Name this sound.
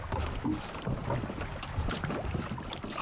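canoe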